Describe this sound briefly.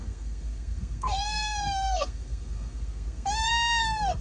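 A kitten meowing.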